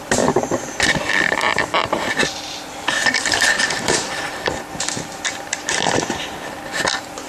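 Handling noise from a camera being moved and repositioned: an irregular string of clicks and knocks mixed with short scraping rubs close to the microphone, the sharpest knock about four seconds in.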